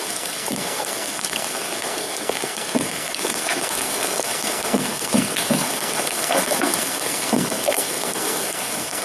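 Steady rain falling through the forest, with many scattered drop ticks and a few soft, low knocks, more of them in the second half.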